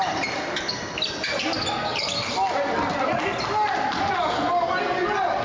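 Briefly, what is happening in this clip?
Live basketball game sound in a large gym: a basketball bouncing on the hardwood court among indistinct voices of players and spectators, echoing in the hall.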